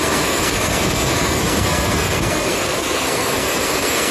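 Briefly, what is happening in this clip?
Ocean surf washing steadily, with wind buffeting the microphone.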